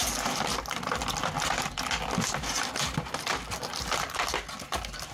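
Thin clear plastic packaging crinkling and crackling as it is handled, with a dense, irregular run of sharp clicks.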